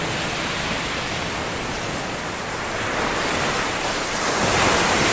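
Ocean waves washing in: a steady rush of surf that swells a little near the end.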